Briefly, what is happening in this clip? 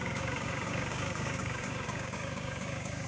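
Vintage Vespa VBB 150's single-cylinder two-stroke engine idling steadily.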